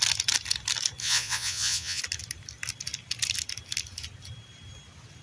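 Rapid clicking and rattling of small things being handled by hand, dying away about four seconds in.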